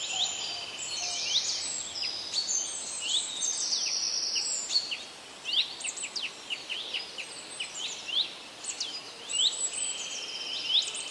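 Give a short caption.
Birds chirping.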